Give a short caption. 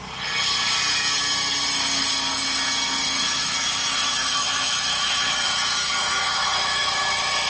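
A small engine running steadily at low speed.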